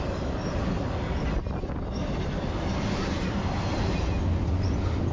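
Intermodal freight train's double-stack well cars rolling past, a steady loud noise of steel wheels on rail, with a brief dip about one and a half seconds in.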